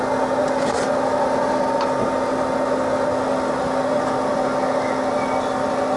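Steady machine hum with a few constant tones, with a single sharp click about half a second in and a fainter tick a second later.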